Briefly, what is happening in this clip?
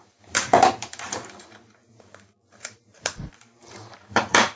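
Scattered light clicks and rustles of a USB mouse and its cable being handled and its plug pushed into a Raspberry Pi 3's USB port.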